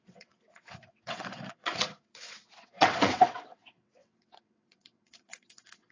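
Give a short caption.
Tearing and crinkling of wrapping and cardboard as a box of 2015 Chrome baseball card packs is torn open and the packs are handled. It comes in irregular bursts.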